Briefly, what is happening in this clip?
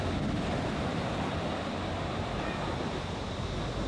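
Sea waves washing onto a shore.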